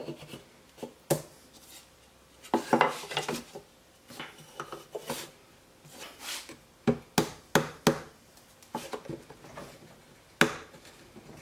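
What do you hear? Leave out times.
Wooden clamp pieces and wedges knocked and set down on a wooden benchtop: irregular wood-on-wood knocks and clatter, with some sharper taps from a mallet locking the wedges in.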